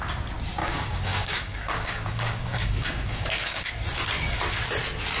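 Crinkling and rustling of clear plastic packaging and a cardboard toy box being handled, in irregular bursts.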